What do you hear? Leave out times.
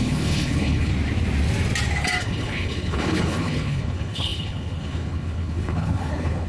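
Hydraulic floor jack being pumped by its long handle to lift an engine and gearbox assembly, with a few sharp metallic clicks, over a steady low hum.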